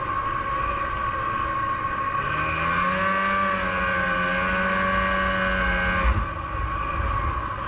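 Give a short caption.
1989 Arctic Cat Jag 440's fan-cooled two-stroke twin running under way, its pitch rising and falling again and again as the throttle is worked, with a long steady pull late on that drops off sharply. A steady high whine runs over the engine throughout.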